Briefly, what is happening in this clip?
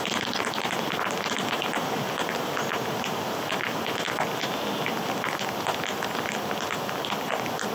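A small animal eating seed close to the microphone.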